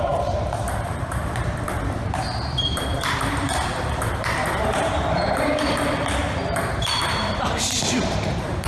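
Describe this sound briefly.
Table tennis rally: a ball ticking off paddles and bouncing on the table in a series of short, sharp clicks, echoing in a large hall.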